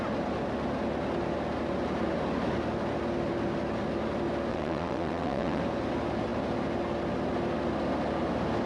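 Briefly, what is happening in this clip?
Tractor-driven Sultan wheat thresher running at a steady speed while threshing wheat: a loud, unchanging mechanical drone with steady tones.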